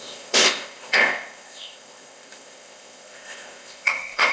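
Steel engine parts, a D115 tractor engine's connecting rod, big-end bearing cap and piston, knocking and clinking as they are handled. Two sharp knocks about half a second apart near the start, then near the end a quick run of four ringing metallic clinks.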